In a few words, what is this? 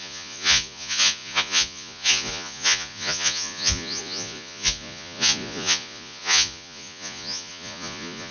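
knocks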